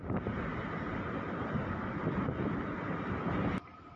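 Steady wind and road noise from a moving vehicle, heavy in the low end, with no voice. It cuts off abruptly just before the end.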